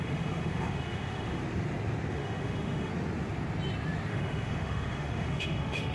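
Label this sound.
road traffic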